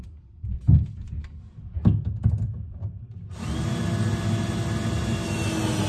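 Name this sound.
power drill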